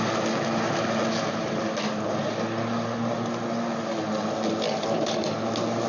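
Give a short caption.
Corded electric lawn mower running at full speed while cutting grass: a steady motor-and-blade hum whose pitch wavers slightly.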